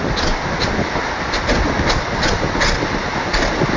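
Knife slicing moringa pods (drumsticks) on a wooden cutting board, sharp taps about two to three a second. Under it runs a loud, steady noise of microphone distortion, which the uploader puts down to the cook's pacemaker.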